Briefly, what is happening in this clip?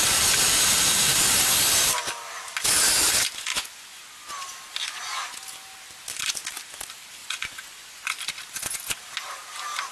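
Tool and hardware handling while working on the underside of a table top: scattered clicks, rattles and scraping.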